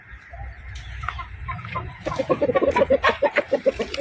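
Chicken clucking: a rapid, even run of short clucks, about seven a second, starting about halfway through and growing louder.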